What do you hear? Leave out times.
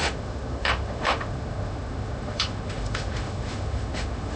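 Light metal clicks and a few sharp knocks as the blade and its hub bolt are refitted on a Makita slide miter saw. After a short break, a steady machine hum with a high whine.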